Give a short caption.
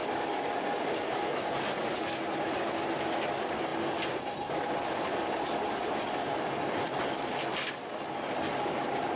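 Small narrow-gauge rail vehicle rolling along the track: a steady hum with wheels clicking over the rail joints.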